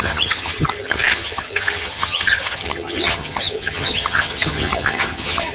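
Birds chirping all around in many short calls, mostly quick falling chirps, with the soft steps of someone walking through tall grass.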